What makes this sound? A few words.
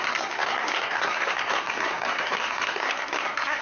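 applause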